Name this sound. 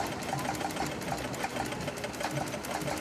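stationary engine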